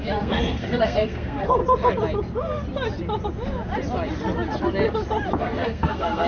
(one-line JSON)
{"title": "Castello, Venezia, Italie - People Arsenale", "date": "2015-10-22 17:56:00", "description": "People at the Biennale Arsenale bar, Zoom H6", "latitude": "45.44", "longitude": "12.36", "altitude": "1", "timezone": "Europe/Rome"}